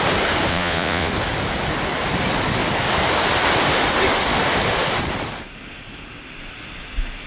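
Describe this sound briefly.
Surf breaking and washing up a beach, with wind buffeting the microphone.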